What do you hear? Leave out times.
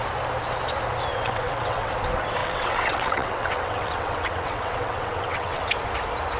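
Kayak moving on a calm river: steady water noise around the hull, with a low rumble and a few short high ticks and chirps scattered through.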